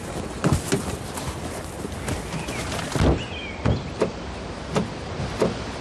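A few footsteps on gravel, then a Toyota Yaris car door shutting with a thud about three seconds in, followed by several softer knocks and thuds.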